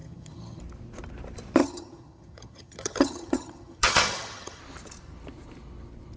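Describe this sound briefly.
Handling noises as a pump cable is pushed through the hole in a hard plastic grinder-pump top housing: scattered clicks and taps.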